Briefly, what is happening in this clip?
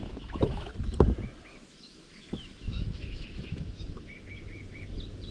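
Small birds chirping.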